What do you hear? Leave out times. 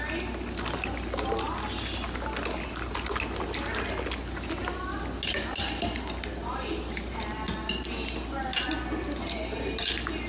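A metal utensil stirring beaten raw eggs with chopped vegetables in a bowl, scraping and clinking against the bowl in many small taps.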